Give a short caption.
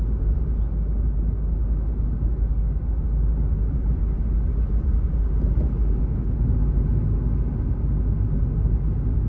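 A car driving along.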